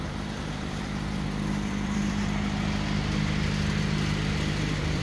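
Steady mechanical drone: a low hum over a continuous rushing noise, with no change in pace.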